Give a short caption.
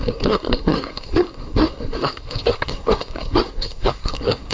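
Close-miked crunching and chewing of a mouthful of frozen passion fruit ice: a fast, continuous stream of icy crunches.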